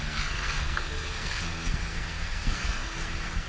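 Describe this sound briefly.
Wind rumbling on the microphone over small waves lapping at a shallow beach, a steady outdoor water-and-wind noise.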